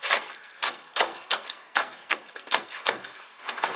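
Rapid sharp knocks, about two to three a second, from a tool working freshly poured concrete into wooden lintel formwork to pack it down. Near the end the knocks give way to a rougher, continuous scraping noise.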